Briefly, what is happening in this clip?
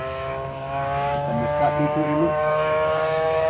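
Single-cylinder two-stroke 35cc DLE gas engine of a radio-controlled Corsair model plane droning in flight. Its pitch climbs slowly.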